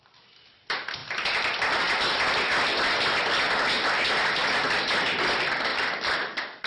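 Audience applauding, loud, starting abruptly about half a second in and dying away near the end.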